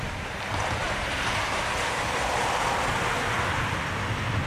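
Wind buffeting the microphone: a steady rush with a low rumble, swelling about a second in.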